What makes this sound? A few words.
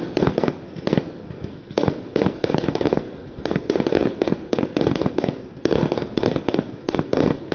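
fireworks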